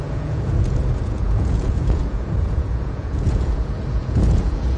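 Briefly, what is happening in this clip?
Car interior road noise and a low engine hum while driving on a highway.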